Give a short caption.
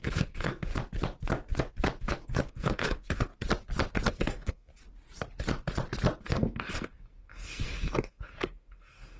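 A tarot deck being shuffled by hand.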